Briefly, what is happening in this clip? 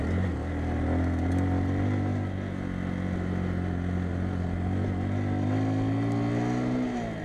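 Bajaj Boxer 150 motorcycle's single-cylinder four-stroke engine running under way on a gravel track, its revs rising and falling with the throttle.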